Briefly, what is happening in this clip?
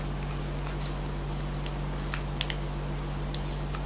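Paper being handled and creased.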